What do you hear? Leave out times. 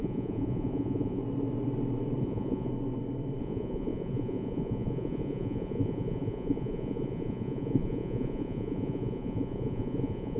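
Honda Gold Wing touring motorcycle engine running steadily at cruising speed, picked up by a camera mounted on the bike, with wind and road noise.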